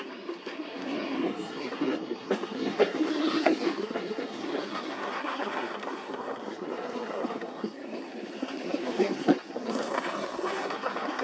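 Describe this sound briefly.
Railway coach running along the track, heard from the carriage window: wheels clicking over rail joints over a steady rumble.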